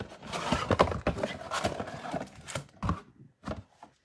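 Cardboard trading-card mega box being handled and moved, with foil card packs shifted on the table: a stretch of rustling and scraping with a few sharp knocks, the loudest about two and a half seconds in.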